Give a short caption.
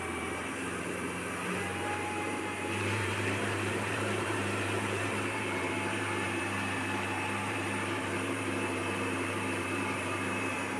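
Mahindra Arjun 555 DI tractor's diesel engine revved up in two steps, held steady at high rpm.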